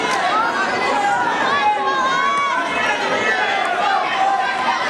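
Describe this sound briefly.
Spectators in a gym shouting, yelling encouragement and talking over one another during a wrestling bout.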